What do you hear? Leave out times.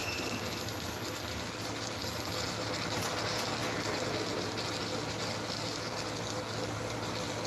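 Submerged arc welding tractor working a seam.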